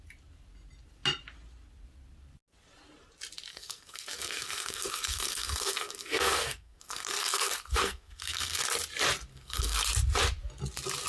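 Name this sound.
slime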